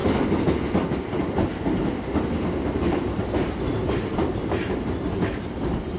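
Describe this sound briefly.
Keikyu 1500 series electric train running in along the platform and braking to a stop: wheel and running noise with repeated clacks over rail joints.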